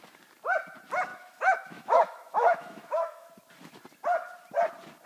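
Dog barking over and over at a red deer it is facing, about two barks a second, with a short pause a little past the middle.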